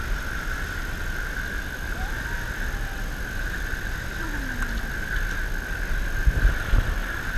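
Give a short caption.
Elephants wading through a shallow muddy river, water sloshing around their legs, over a steady high drone.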